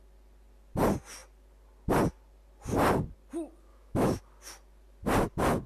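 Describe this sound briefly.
A man's short, forceful exhalations during kickboxing pad work, about fifteen in irregular succession, one with each kick or punch into the focus pads.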